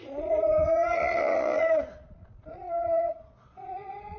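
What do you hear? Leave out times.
Dog 'talking': a run of about five drawn-out, whining yowls with short gaps between them.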